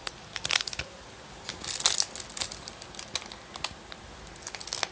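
Plastic instant-noodle packet crinkling as it is handled and held up, in irregular short rustles and clicks.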